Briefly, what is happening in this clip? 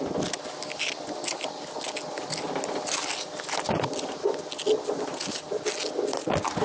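Trowel scraping and clinking on mortar and stone.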